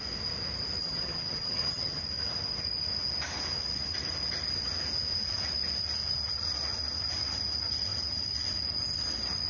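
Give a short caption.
Freight train of rail-carrying flatcars loaded with steel rail rolling past, its wheels rumbling on the track with a steady high-pitched wheel squeal.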